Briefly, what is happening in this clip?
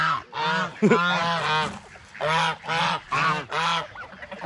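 A flock of domestic geese honking, many loud overlapping honks in quick succession with a few brief lulls.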